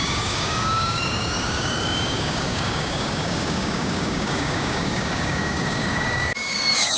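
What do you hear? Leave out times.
Electric Honda Grom conversion accelerating at full throttle from a rolling start: the motor's whine rises in pitch and levels off under heavy wind rush on the onboard microphone.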